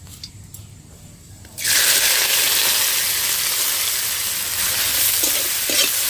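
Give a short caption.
Chopped onions frying in hot oil in a steel wok.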